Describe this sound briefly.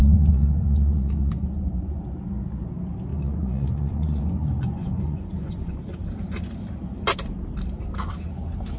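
Close-up eating: chewing, with a plastic fork scraping and clicking against a plastic takeout container in scattered sharp ticks.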